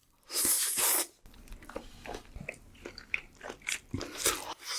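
Close-up mouth sounds of a bite into a salmon sushi roll wrapped in lettuce: a noisy crunch lasting about a second near the start, then irregular, wet chewing with many small clicks and smacks.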